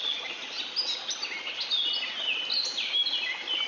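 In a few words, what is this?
birds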